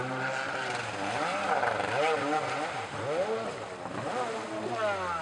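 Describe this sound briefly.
Ported Yamaha 701 two-stroke twin of a stand-up jet ski, revving up hard and dropping off again over and over as the ski is thrown through turns and flip attempts.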